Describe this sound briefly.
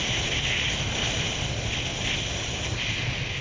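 Wind buffeting the camera's microphone over the hiss and rush of water spray as a water skier is towed at speed, the spray swelling and fading.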